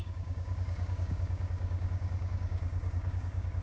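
Honda Transalp 700's V-twin engine running at low revs as the motorcycle rolls slowly, a steady, evenly pulsing note heard close up from the bike.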